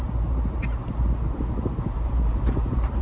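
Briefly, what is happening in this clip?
Car road and wind noise heard inside the cabin: quiet as the car moves off.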